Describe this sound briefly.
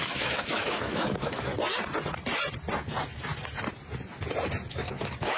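Zipper on a fabric toiletry bag rasping in quick strokes, mixed with scraping and rustling as packets and makeup brushes are slid into its pockets.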